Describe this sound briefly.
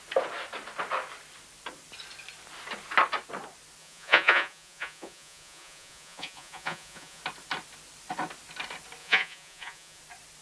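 Irregular clicks and knocks of a wooden wardrobe being opened and its hanging clothes and hangers rummaged through.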